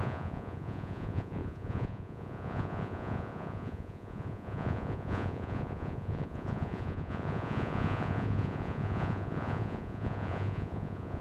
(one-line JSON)
{"title": "Digulleville, France - Wind thru window van", "date": "2015-12-08 16:30:00", "description": "Wind thru window's van, Zoom H6", "latitude": "49.72", "longitude": "-1.85", "altitude": "5", "timezone": "Europe/Paris"}